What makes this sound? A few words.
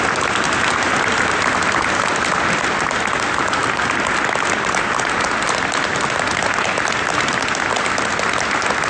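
audience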